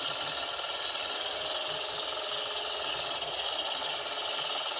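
Small engine of an outrigger boat running steadily under way, a fast, even mechanical rattle.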